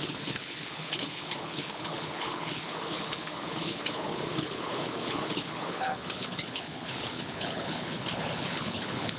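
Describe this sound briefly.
Whole shrimp sizzling and crackling as they are stir-fried in a hot wok over a gas burner's flame. The frying runs at a steady level, dense with small crackles.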